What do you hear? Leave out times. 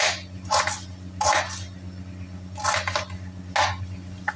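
Kitchen knife chopping garlic and ginger on a plastic cutting board: irregular sharp taps in quick clusters, over a low steady hum.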